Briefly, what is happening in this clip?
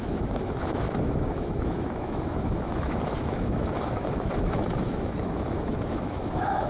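Wind buffeting an action camera's microphone during a mountain bike ride, over a steady low rumble from the bike on the trail, with a few knocks from bumps.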